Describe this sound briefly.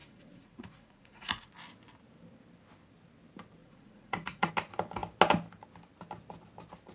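Screwdriver working Phillips screws out of an electric kettle's plastic base, with scattered clicks, taps and scrapes of the plastic housing being handled.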